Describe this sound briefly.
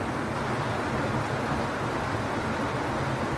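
Steady rain falling, an even constant hiss.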